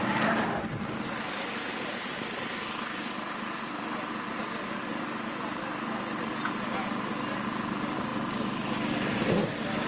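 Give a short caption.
A car engine running with a steady hum as a race support car moves past, with people talking in the background.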